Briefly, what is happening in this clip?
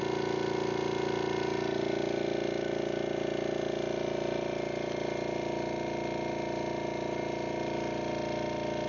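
Oil-free 'silent' air compressor with twin cylinder heads running steadily, a constant even hum with a fine rapid pulse.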